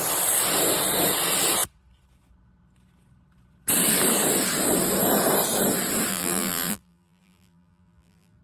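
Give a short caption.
Handheld gravity-feed soda blaster spraying regular baking soda on compressed air against a painted steel wheel, making a steady loud hiss.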